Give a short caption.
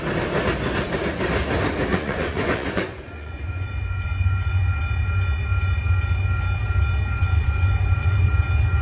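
Freight train rolling past, its cars clattering over the rails.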